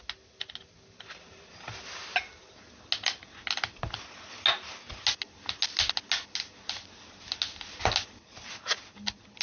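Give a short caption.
Metal ice-cream scoop scraping through firm vanilla ice cream and knocking against the tub.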